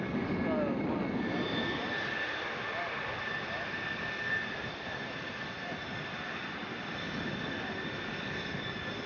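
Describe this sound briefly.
Rolls-Royce Trent 700 turbofans of an Airbus A330-300 running at taxi power.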